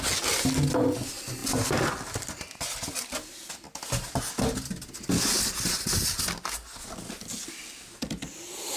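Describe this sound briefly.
A cardboard carton being handled while a heavy loudspeaker is worked out of it: scraping and rustling of cardboard and packing, with scattered knocks and bumps.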